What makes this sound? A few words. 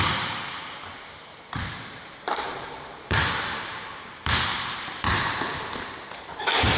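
basketball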